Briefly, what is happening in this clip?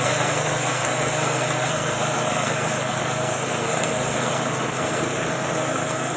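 A 6.5 hp single-cylinder petrol engine running steadily, driving the mill of a 3-in-1 feed machine as it grinds feed into meal.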